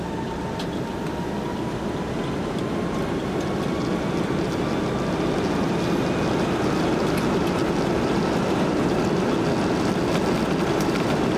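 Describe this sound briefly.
Airbus A330-300 jet engines heard from inside the cabin, spooling up for takeoff.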